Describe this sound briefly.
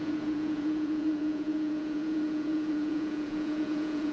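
Boeing 777-200ER's twin turbofan engines running at taxi power as the airliner rolls past and turns away: a steady jet drone with a strong low hum note and a fainter higher whine.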